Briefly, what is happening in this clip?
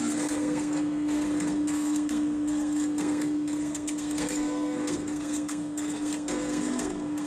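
Roche cobas e 411 immunoassay analyzer running a sample: a steady hum, with short motor whines and scattered clicks as the pipetting arm and sample disk move.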